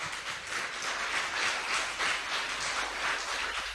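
Audience applauding, a steady patter of many hands clapping that dies down near the end.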